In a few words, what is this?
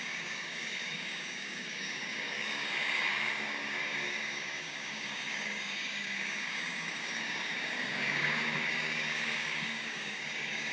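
seaplane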